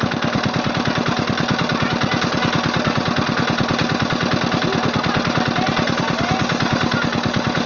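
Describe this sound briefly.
Small single-cylinder diesel engine running steadily with a fast, even beat, belt-driving a rice drum thresher.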